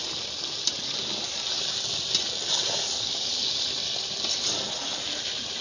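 Chicken curry sizzling and bubbling in a kadhai over a wood fire, a steady hiss, with a metal spatula stirring and clinking against the pan a few times.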